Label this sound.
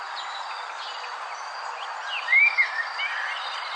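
birdsong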